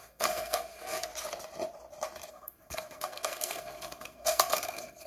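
Light, irregular plastic clicks and crinkles as fingers work a cut PET bottle and a plastic cable tie being threaded through it.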